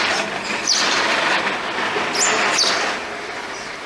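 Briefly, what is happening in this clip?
A moped's small engine passes close and fades into steady street traffic noise.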